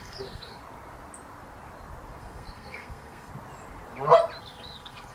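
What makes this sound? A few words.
goose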